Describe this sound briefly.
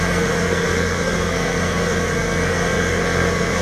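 Passenger ferry's diesel engine running steadily, heard from inside the passenger cabin.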